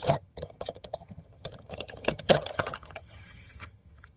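Hands handling a cardboard doll box: a run of irregular small clicks and taps, loudest at the start and again about two and a half seconds in.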